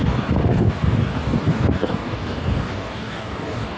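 Microphone buffeting: irregular low bumps and rumbles over the first two seconds, the loudest just before the two-second mark, then a steady hiss of street background.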